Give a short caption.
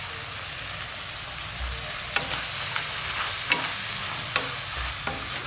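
Crab pieces sizzling in sauce in a hot wok while a wooden spatula stirs and scrapes them, with frequent short knocks of the spatula against the pan.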